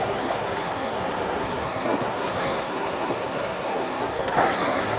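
Heavy water flow rushing down a dam's concrete spillway as steady whitewater noise: some serious flow.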